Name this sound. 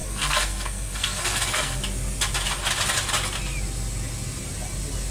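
rustling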